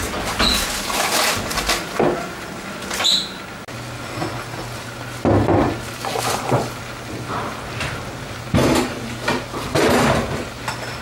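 Bowls and kitchenware being handled and set down on a countertop: an irregular series of clinks and knocks, the loudest about five and a half seconds in and again about nine and a half seconds in.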